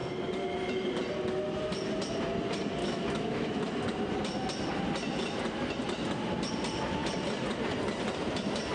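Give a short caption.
JR West 283 series limited express train pulling into the platform and slowing to a stop.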